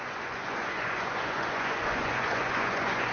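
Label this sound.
applause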